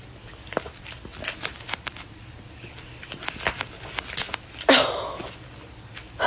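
Soft rustling and taps of bedding as cats paw at a woman's face. About five seconds in she gives a sharp, short pained cry that falls in pitch, then two shorter whimpering cries near the end.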